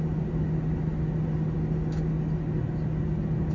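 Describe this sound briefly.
Steady drone inside the cabin of an Airbus A321 sitting on the ground with its engines idling and cabin air running, with a strong constant low hum under it.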